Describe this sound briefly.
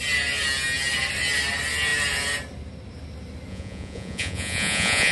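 Stick-welding arc from a 6010 electrode crackling and hissing on a vertical steel seam.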